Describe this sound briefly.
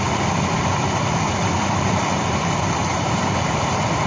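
Steady rush of water at a weir or sluice.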